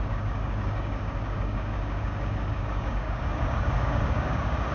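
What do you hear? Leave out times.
Diesel engine of a Class 43 High Speed Train power car idling steadily.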